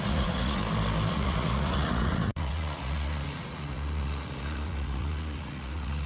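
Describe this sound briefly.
Propellers of a large multi-rotor agricultural spray drone droning steadily close by.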